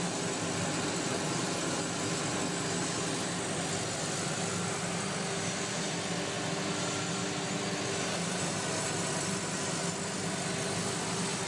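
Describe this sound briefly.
MIDAS 300 dry copper separation table running steadily: an even mechanical hum with a loud rushing noise over it, as its vibrating deck carries granulated copper wire across and off the edge.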